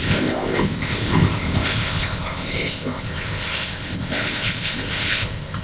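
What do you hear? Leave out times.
Two sharp knocks.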